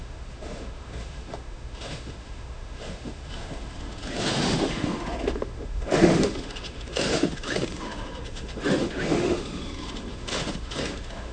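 Redcat Landslide RC monster truck's electric drivetrain given short stabs of throttle: several bursts of motor whine and grinding gear noise from about three and a half seconds in, the loudest around the middle. The gears are stripped, which the driver takes for a stripped center spur gear or diff.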